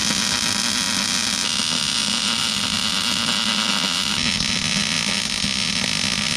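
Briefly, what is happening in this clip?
Wire-feed welder arc crackling and hissing steadily while welding a steel bracket to a vehicle's transmission tunnel.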